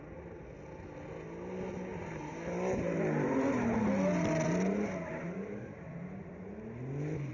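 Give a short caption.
Drift car approaching and sliding past, its engine revs rising and falling over and over as the throttle is worked.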